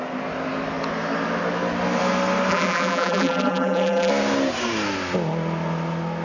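Opel Ascona 400's 2.4-litre sixteen-valve four-cylinder rally engine pulling hard, its note climbing in pitch and growing louder as the car comes on. About four and a half seconds in, the pitch drops sharply and then settles to a steady lower note.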